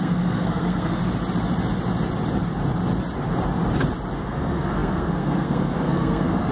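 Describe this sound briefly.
Vehicle engine running steadily with tyre and road noise, heard from inside the cab while driving.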